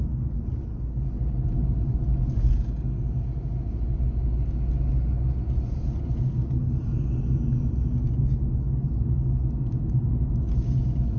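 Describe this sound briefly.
A car driving on a rural road, heard inside the cabin: steady low engine and road rumble.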